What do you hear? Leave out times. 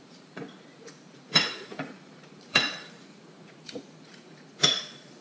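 Metal spoons clinking and scraping against ceramic bowls during eating: a few light taps and three sharper clinks that ring briefly.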